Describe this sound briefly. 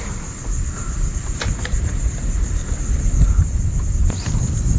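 Kayak paddle strokes dipping and splashing, over wind buffeting the microphone.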